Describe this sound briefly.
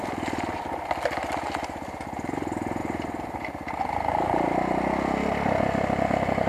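Enduro motorcycle being ridden off-road, its engine revving up and easing off again and again.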